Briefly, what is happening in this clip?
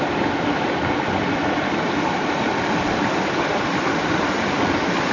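Steady rush of water from a rocky mountain stream.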